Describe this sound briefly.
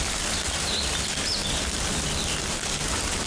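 Forest ambience.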